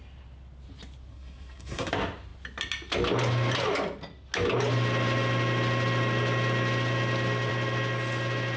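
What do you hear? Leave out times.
Metal clicks and knocks as a piston wrist pin is turned around and tightened in a metal lathe's chuck.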